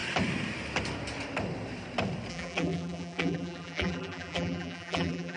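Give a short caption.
Footsteps on steel rebar mesh laid over wooden formwork.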